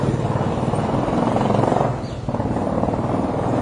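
A loud, steady motor-vehicle engine running close by, with a brief dip in level about halfway through.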